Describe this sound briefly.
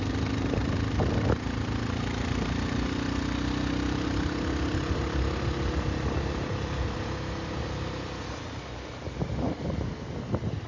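Bajaj Pulsar 220F motorcycle's single-cylinder engine running under way.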